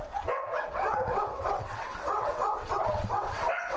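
Several dogs barking, their calls overlapping one another and running on without a break.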